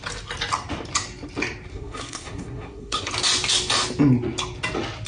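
Boiled crawfish shells being cracked and peeled by hand, a run of small wet clicks and crackles, with louder crackling about three seconds in.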